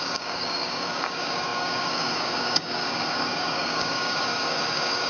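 Vintage Canedy-Otto drill press running on its 3 hp three-phase motor under a variable frequency drive: a steady whirring hum with a steady high whine over it. Two sharp clicks come about one second and two and a half seconds in.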